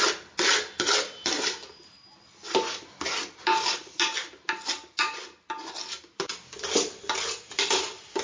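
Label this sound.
spoon scraping pot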